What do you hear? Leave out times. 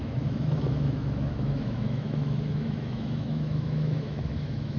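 Steady low hum of a motor-vehicle engine running, over a constant background of street noise.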